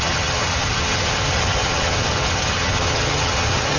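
Steady low electrical hum with even hiss: background noise of the recording with nobody speaking. A faint tick about two and a half seconds in.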